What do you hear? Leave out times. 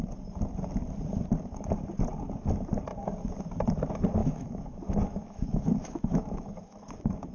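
Mountain bike descending a rough dirt trail, heard from a camera mounted on the bike: continuous clattering and rattling of the chain and frame as it bounces over roots and rocks, with the rumble of tyres on the ground.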